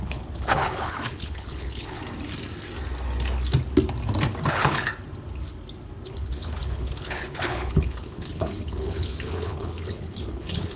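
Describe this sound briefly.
Dishes being washed at a kitchen sink: scattered clinks of crockery and utensils.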